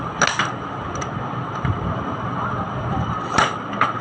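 Plastic-and-metal clacks from a baby walker being handled as its height-adjustable seat frame is pushed down: three sharp clicks, the loudest about three and a half seconds in, with a softer knock between, over a steady background hum.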